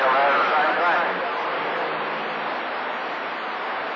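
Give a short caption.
CB radio receiving skip on channel 28: weak, hard-to-follow voices of distant stations fading in and out under steady static hiss.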